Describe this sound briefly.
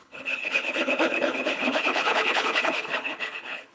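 Wooden dowel being worked: stretches of rasping, saw-like scraping of wood on wood.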